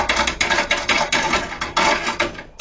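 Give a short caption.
Foil impression tool being worked in a pin-tumbler euro lock cylinder's keyway.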